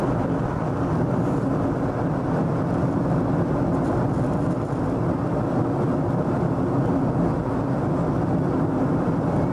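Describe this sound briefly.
Steady cabin roar of a Boeing 747SP in flight.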